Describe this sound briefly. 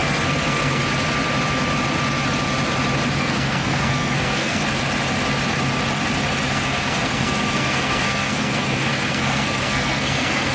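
Supercharged 383 stroker V8 with a 6-71 blower in a 1948 Ford Anglia pro-street car, idling steadily.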